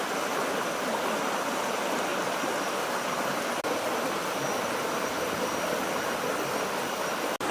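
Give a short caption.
Water of a shallow rocky stream running, a steady even rush that dips for an instant a few times.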